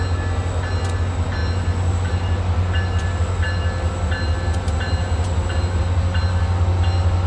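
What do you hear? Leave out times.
EMD F40PH diesel locomotive's V16 two-stroke engine running with a loud, steady low drone as the locomotive rolls slowly past pulling away.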